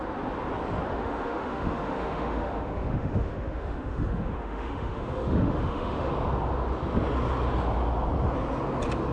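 City street traffic noise: a steady rumble of passing cars that swells a little past the middle, with a few short clicks near the end.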